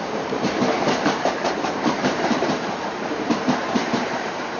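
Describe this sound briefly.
ITX-Cheongchun electric multiple unit running through the station, its wheels clattering over the rail joints in a quick string of clacks.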